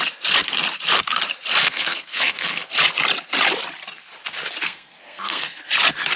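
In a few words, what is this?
ice saw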